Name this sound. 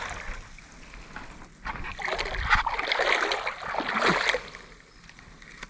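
water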